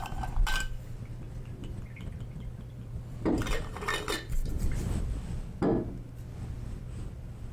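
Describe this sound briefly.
Bar tools clinking as ginger liqueur is measured into a metal jigger and poured into a metal cocktail shaker: scattered clinks of metal and glass.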